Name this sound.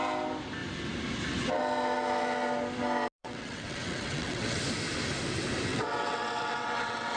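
freight train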